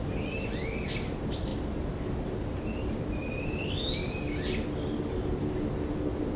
Imowzod, Koto island - In the woods
Birds singing, In the woods, Wind
Zoom H2n MS +XY